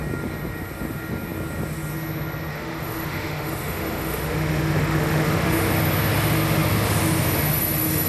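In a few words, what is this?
diesel locomotive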